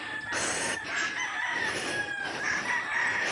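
A rooster crowing: one long, drawn-out call that starts about half a second in and lasts about three seconds.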